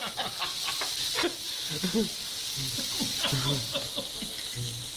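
Background chatter with scattered light clicks and clinks of cutlery and crockery at a table, over a steady room hiss.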